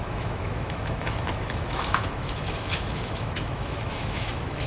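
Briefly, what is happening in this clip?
Close-up eating: wet chewing and mouth clicks as a man chews food picked up with chopsticks.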